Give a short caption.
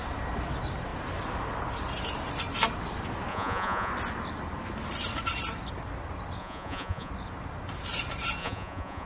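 Hand-held metal tube seedling transplanter being jabbed through plastic mulch into soil: scattered sharp metallic clicks and rubbing, some in quick pairs, over a steady low background noise.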